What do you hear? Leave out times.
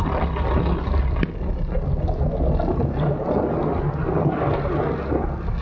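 Go-kart engine running on the track, with wind noise on the microphone.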